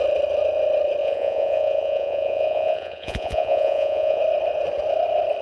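Motorized bicycle kit engine running steadily with a high, buzzy note while the bike is ridden. The note drops briefly a little past halfway, where two sharp knocks are heard, then picks back up.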